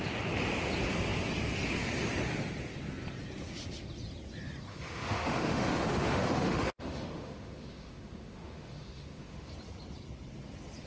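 Sea surf washing onto the beach, with wind rushing on the microphone. The rush swells twice, cuts out for an instant about six and a half seconds in, then goes on quieter and steady.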